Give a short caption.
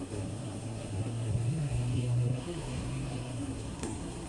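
Steady mechanical drone of a revolving gas-fired bread oven, a burner and motor hum with two held tones.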